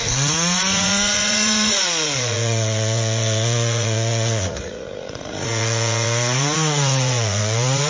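Two-stroke chainsaw revving up to a high pitch, then dropping to a lower, steady pitch as it bites into a log being bucked into rounds. It eases off briefly about halfway through, then cuts again with its pitch rising and falling.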